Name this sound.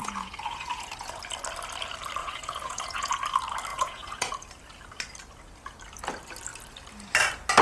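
pouring water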